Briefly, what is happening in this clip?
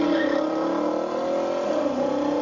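Car engines idling at a drag-strip start line.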